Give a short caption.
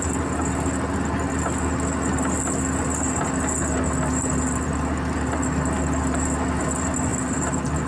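Steady engine drone and road noise of a moving truck heard from inside the cab, with a thin high-pitched hiss above it.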